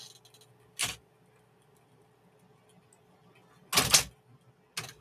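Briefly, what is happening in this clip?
A 1960s Smith-Corona electric typewriter being typed on.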